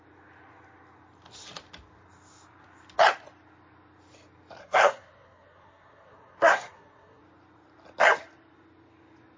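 English bulldog barking four times, short barks evenly spaced about a second and a half apart, play-barking from a play bow.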